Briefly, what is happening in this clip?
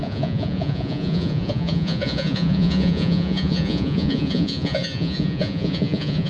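Martabak frying on a large flat griddle: a steady sizzle over a constant low rumble.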